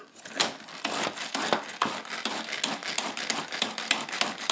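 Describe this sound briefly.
Pull-cord manual onion chopper worked over and over, its spinning plastic blades clattering against the bowl as they chop onion.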